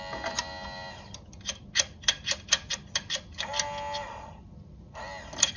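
Thin steel gap verification tool clicking and ticking against the grill's stainless steel as it is worked in under the platen, about three sharp clicks a second, with two short squeals of metal friction as it turns under. A steady tone sounds at the start and stops about half a second in.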